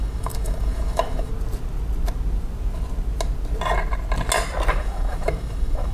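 Small clicks and taps of fingers handling an iPhone 7 logic board on a rubber mat as a sticker is peeled off and the board turned over, with a short burst of rustling and scraping about three and a half seconds in. A steady low hum runs underneath.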